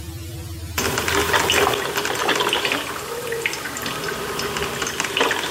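Drip coffee maker brewing: faint gurgling and dripping of hot water, starting about a second in.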